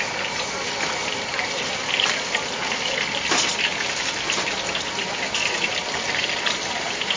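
Steady sizzle and crackle of hot oil deep-frying, with one sharp metal clack of tongs about three seconds in.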